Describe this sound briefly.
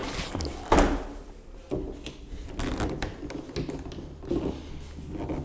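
Sliding patio door panel being handled, knocking against its frame.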